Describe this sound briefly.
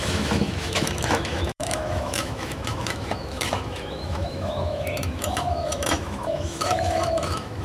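Hilsa fish being scaled and cut on a boti, a curved iron blade fixed upright on its base: irregular sharp scrapes and clicks as the fish is rasped against the blade.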